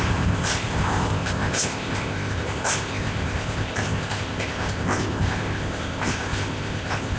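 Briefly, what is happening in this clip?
Freight train of covered hopper wagons rolling past: a steady rumble of steel wheels on the rails, with a run of sharp clickety-clack clicks from the wheelsets.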